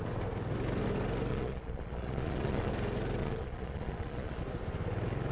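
Coleman 200 mini bike's 196cc single-cylinder four-stroke engine running steadily as the bike rides along.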